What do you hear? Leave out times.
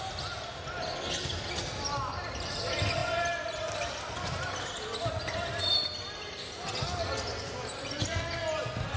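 Live basketball game sound in a large indoor hall: a ball bouncing on the wooden court among indistinct voices of players and spectators.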